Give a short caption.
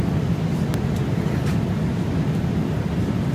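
Steady, low-pitched cabin noise of a Boeing 787-8 in cruise flight: airflow and engine noise heard from a passenger seat, even and unbroken.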